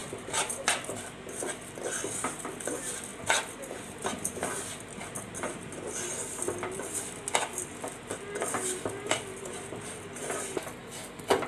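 Slotted steel spatula scraping and knocking against a nonstick saucepan, stirring sugar with a little ghee as it clumps and begins to melt. The clinks come irregularly throughout, with one sharper knock near the end.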